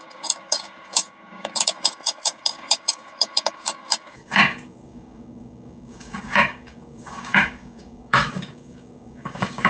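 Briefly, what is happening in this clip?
Chef's knife cutting tomatoes on a bamboo cutting board.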